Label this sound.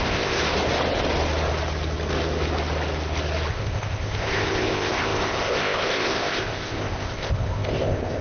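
sea waves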